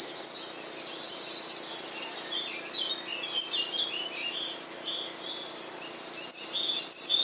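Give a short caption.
Small songbirds chirping and singing, with many short, high calls and trills overlapping throughout, over a faint steady hum.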